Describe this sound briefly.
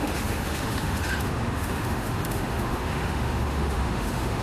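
Handheld trigger spray bottle spritzing water onto a tire.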